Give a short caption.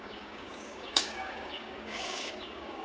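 Close-up mouth sounds of eating fish head curry and rice by hand: wet lip smacks and sucking clicks while chewing and sucking on the fish head. The sharp smacks come in short clusters.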